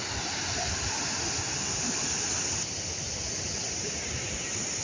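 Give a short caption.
Steady rushing of a swollen, muddy river running over rocky rapids.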